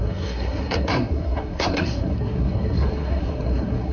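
Switches on a Technics M205 cassette deck clicking as they are pressed: a sharp click at the start, then two more about one and two seconds in, over a faint steady hum.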